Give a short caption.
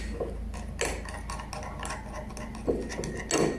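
Metal spoon clinking and scraping against a small glass bowl while stirring oil and vinegar.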